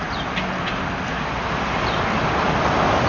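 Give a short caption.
Diesel multiple unit approaching on the track, its engine and running noise growing steadily louder. A few short, high bird chirps over it.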